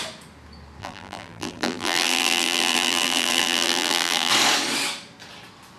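Kobalt 24-volt brushless compact one-handed reciprocating saw run by its trigger with no load: a steady motor whine stops just after the start, a few light clicks follow, then a second run of about three seconds that cuts off.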